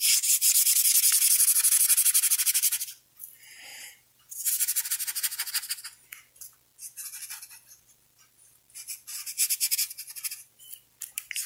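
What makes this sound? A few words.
marker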